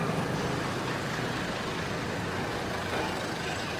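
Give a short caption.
Steady road-traffic noise.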